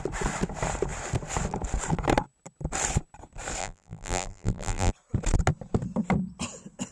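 Handling noise from inside a homemade PVC-pipe camera housing: the camera scraping, rubbing and knocking against the case as it is moved, in a rapid series of loud scrapes that stop about six and a half seconds in.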